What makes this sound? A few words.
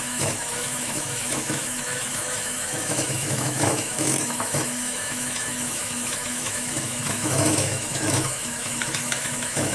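hand mixer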